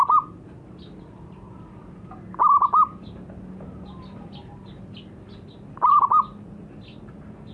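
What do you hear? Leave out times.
Zebra dove (perkutut) cooing.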